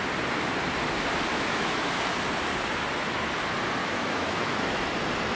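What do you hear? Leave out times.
Fast mountain river rushing over whitewater rapids: a steady, loud wash of running water.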